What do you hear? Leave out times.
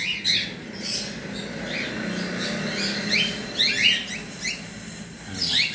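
A flock of cockatiels calling, many short chirps and squawks overlapping one another, over a low steady hum.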